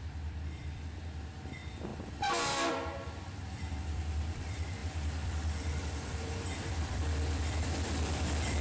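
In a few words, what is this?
diesel locomotive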